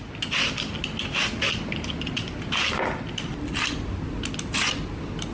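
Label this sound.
vegetable slicer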